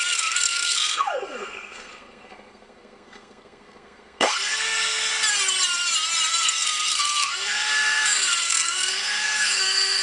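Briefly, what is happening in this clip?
Angle grinder grinding a cracked steel exhaust pipe, its whine dipping in pitch each time the disc bites into the metal.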